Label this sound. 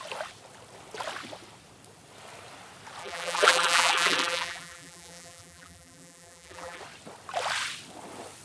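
ocean waves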